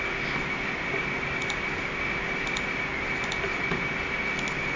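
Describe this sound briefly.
Scattered faint clicks from a computer mouse and keyboard over a steady background hiss that carries a constant high-pitched tone and a low hum.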